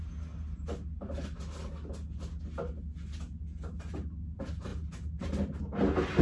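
Rummaging among small items and papers: a run of light knocks, clicks and rustles, then a brief grunt-like vocal sound about five and a half seconds in.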